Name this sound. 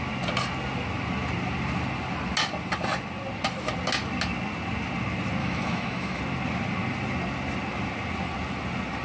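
ladle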